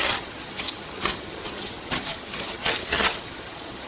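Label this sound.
toy handling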